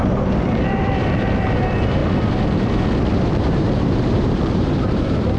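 Jet ski engine running under a loud, steady rush of wind and water noise.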